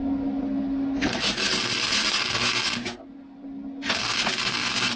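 Wire-feed welder arc crackling in two short bursts, about a second and a half and then a second long, as a washer is welded onto a broken-off bolt inside a hole. A steady low hum runs under and between the welds.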